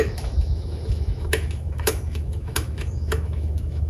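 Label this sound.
hand tools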